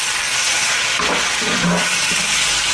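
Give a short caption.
Salted codfish and sautéed onion, tomato and scallion sizzling in a hot pot, with a utensil knocking and scraping against the pot at irregular intervals as it is stirred.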